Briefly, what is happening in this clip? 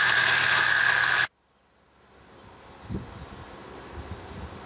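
Engines running: a steady engine hum.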